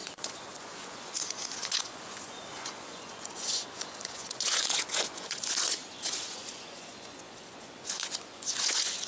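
Birch bark being cut and peeled from a log with a knife: scraping and tearing rasps in several short bursts, the longest about five seconds in.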